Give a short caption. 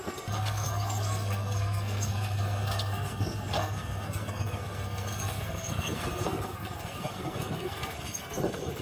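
Heavy diesel dump truck engines running steadily.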